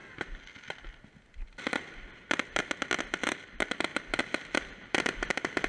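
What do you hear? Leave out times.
Fireworks going off: a few separate sharp bangs.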